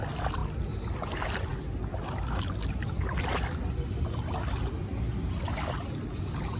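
Floodwater lapping and splashing in small irregular washes, over a steady low rumble of wind on the microphone.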